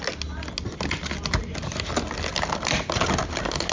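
Fingers working at a toy box's clear plastic window packaging as it is opened: a run of small irregular clicks and taps, with a few sharper snaps among them.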